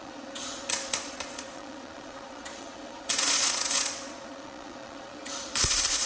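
Two short arc-welding tacks, each a crackling hiss of under a second, about three and five and a half seconds in, joining a steel flare to a fender. A few brief clicks come about half a second in, over a steady hum.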